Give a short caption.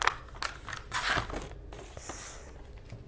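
Clear plastic packaging of a toy eraser set crinkling and rustling as it is opened and handled, in irregular bursts with quieter gaps between.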